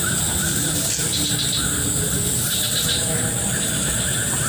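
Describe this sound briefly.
Insects buzzing steadily and frogs calling in repeated short chirps.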